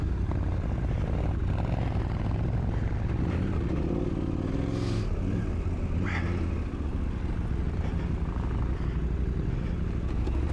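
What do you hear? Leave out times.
KTM adventure motorcycle engine running continuously while riding, with a few rattles and knocks.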